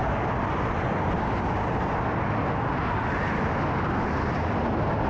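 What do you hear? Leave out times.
Loud, steady noise of freeway traffic, cars and trucks passing close by on the interstate.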